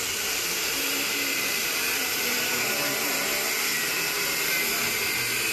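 Corded angle grinder with a thin cut-off disc cutting through a steel car subframe, running steadily under load.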